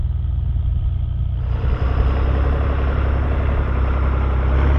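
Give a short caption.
Large tractor diesel engines working under load.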